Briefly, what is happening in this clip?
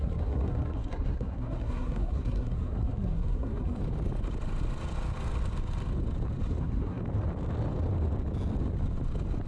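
Strong, stormy wind buffeting the microphone: a loud, steady rumble.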